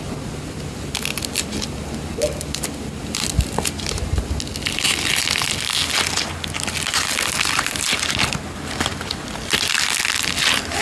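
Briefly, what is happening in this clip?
Hands squeezing and kneading a block of rainbow slime balls.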